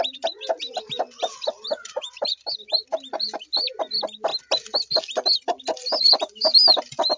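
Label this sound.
hen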